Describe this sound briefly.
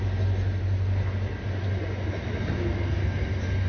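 Freight train wagons rolling past close by.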